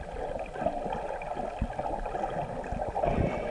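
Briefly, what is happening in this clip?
Muffled, steady water noise recorded underwater through a camera's waterproof housing.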